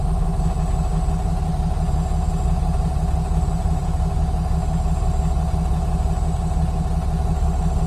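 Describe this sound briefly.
Diesel engine of a 2017 MCI D4500CT coach, a Cummins ISX12 inline-six, running at a steady, unchanging speed: a low even rumble with a faint steady hum above it.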